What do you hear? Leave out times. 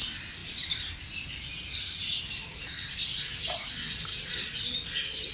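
Domestic pigeons cooing in a loft.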